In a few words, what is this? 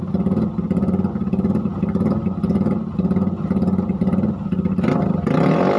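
motorcycle engine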